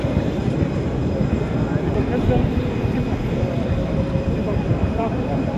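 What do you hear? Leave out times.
Steady low rumble of airport apron noise, with a faint continuous whine, under indistinct voices of people talking close by.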